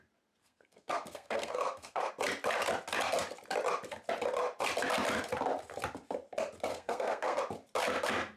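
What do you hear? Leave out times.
Plastic sport stacking cups (Stack Up! cups) being rapidly stacked up and down on a stacking mat.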